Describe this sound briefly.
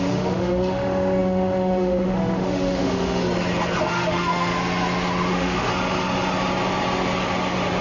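Fishing boat's engine and hydraulic hauling machinery running under load.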